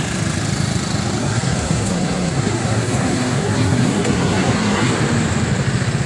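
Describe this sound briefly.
Road traffic close by: motorcycle and motor-tricycle engines running and passing in a steady din, with people's voices mixed in.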